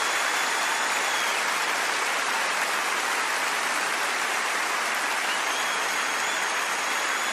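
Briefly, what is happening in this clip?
Large arena audience applauding steadily.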